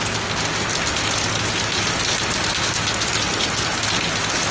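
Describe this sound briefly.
Steady rain falling, with many individual drops clicking close by over a constant hiss.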